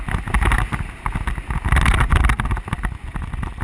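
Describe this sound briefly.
Wind buffeting the camera microphone, mixed with the rumble and rattle of a mountain bike rolling fast over a rough dirt singletrack. It is a continuous jolting roar with no engine note.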